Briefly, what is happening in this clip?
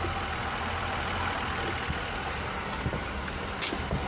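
A 1995 JCB 217 backhoe loader's diesel engine idling steadily.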